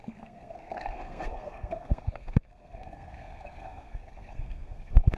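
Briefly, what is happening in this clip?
Muffled underwater water noise heard through a GoPro's waterproof housing: irregular swirling and gurgling, with scattered sharp clicks and knocks.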